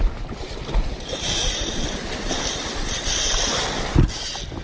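Wind buffeting the microphone over the wash of shallow surf, with a high whirring from a spinning reel that comes and goes in several spells from about a second in until near the end.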